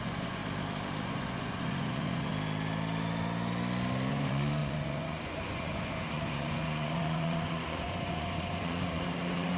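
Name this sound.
motorcycle engine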